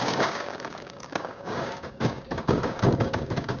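Chopped walnuts poured from a plastic bag onto a metal baking tray: a dense rattle of pieces hitting the metal for about the first second, then scattered sharp ticks as the last pieces drop and settle, with the plastic bag crinkling.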